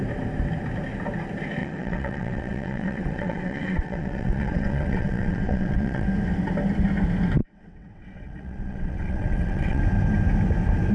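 Steady low mechanical hum and rumble heard underwater in a deep diving pool. It cuts off abruptly about seven and a half seconds in and fades back up over the next few seconds, and a rising, wavering tone begins near the end.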